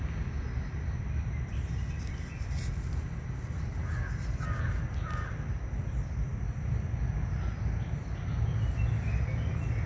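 Three short bird calls, caw-like, about half a second apart near the middle, over a low rumble of the handheld microphone and a brief rustling of plant stems being handled.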